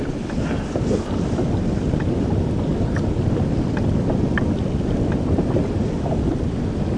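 Wind rumbling steadily on the microphone out on open water, with a few faint light clicks scattered through it.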